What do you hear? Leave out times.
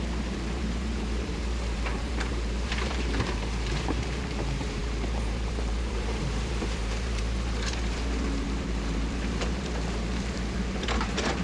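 Compact excavator's diesel engine running steadily close by, its pitch shifting slightly as the hydraulics work the arm, over water rushing through the breach in a beaver dam. A few sharp knocks come through now and then.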